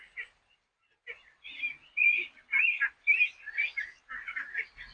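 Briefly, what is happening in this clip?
Birds chirping and calling in a busy, overlapping chatter.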